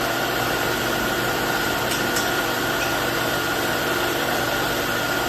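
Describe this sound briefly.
Sharp HMV CNC knee mill running a pocket-milling program in a wooden block: a steady hum with a constant high whine from the spindle drive, and a few faint ticks along the way.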